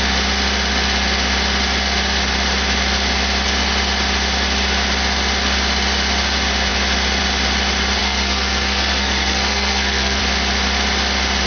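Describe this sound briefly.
VAZ-2109 four-cylinder petrol engine heard from inside its own engine bay, running steadily at idle while it warms up, with an even hum and no change in revs.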